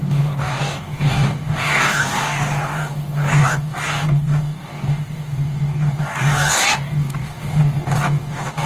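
Marker tip rubbing across paper in drawn strokes, swelling and fading with each line and loudest about six and a half seconds in, over a faint steady low hum.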